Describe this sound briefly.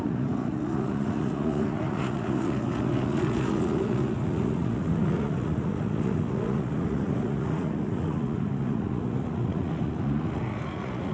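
A pack of BriSCA F1 stock cars racing on a shale oval, their V8 engines running loud together, the pitch rising and falling as the drivers accelerate and lift through the bends.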